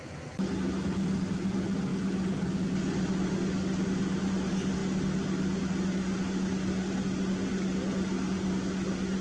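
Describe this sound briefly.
Diesel engines of long-reach crawler excavators running steadily with a deep, even hum.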